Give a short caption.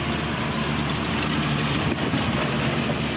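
John Deere 6920S tractor's six-cylinder diesel engine working under load as it pulls a seed drill across the field. Its level rises and falls as the tractor moves nearer and farther away.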